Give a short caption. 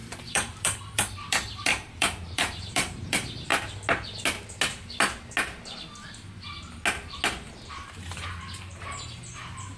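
Hammer nailing a wooden post-and-rail frame.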